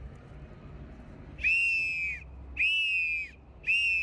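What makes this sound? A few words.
whistle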